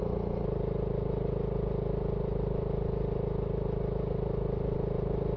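BSA Gold Star 650's single-cylinder engine running at a steady cruise under the rider, with a small shift in its note about half a second in.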